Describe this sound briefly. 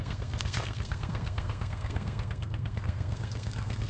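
Hands working a wet fishing net on soft tidal mud, making many small wet clicks and crackles over a steady low rumble.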